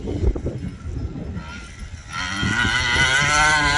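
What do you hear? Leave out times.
Primal RC Raminator 1/5-scale monster truck's two-stroke gas engine revving while the truck drives, its pitch wavering up and down.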